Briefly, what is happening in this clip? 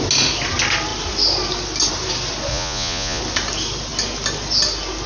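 Wire slotted spoon scraping and clinking against a non-stick kadai as fried okra is scooped out, a scattering of light clicks and scrapes.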